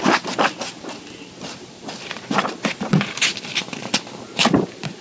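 Pages of a paperback book being turned by hand: short, irregular papery rustles, with one soft knock about three seconds in.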